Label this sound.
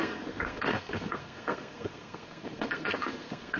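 cat toy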